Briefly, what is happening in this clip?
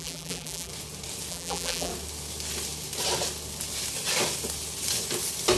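Pineapple and egg fried rice sizzling in a steel wok while a metal spatula stirs and turns it.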